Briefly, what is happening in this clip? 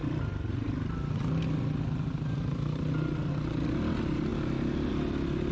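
Crossfire Cross X 250 SE dual-sport motorcycle's single-cylinder engine running steadily, heard from on board as it is ridden over a rutted, muddy dirt track.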